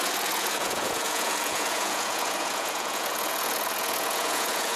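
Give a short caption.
Small engine of an AP1 riding pesticide sprayer running.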